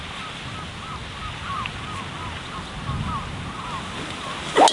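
A golf driver striking the ball off the tee: one sharp, loud crack about four and a half seconds in.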